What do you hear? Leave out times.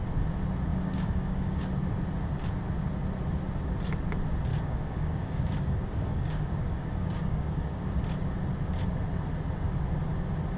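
Airliner cockpit noise during taxi: steady engine and air-conditioning hum.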